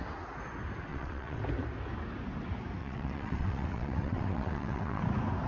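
Wind gusting on the microphone over the steady hiss of cars driving past on the road.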